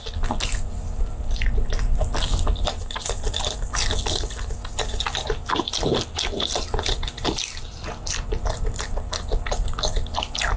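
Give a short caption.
Close-miked mouth sounds of a person biting and chewing soft layered sponge-cake sandwiches. The bites, chews and smacks come thick and fast, a dense run of short clicks.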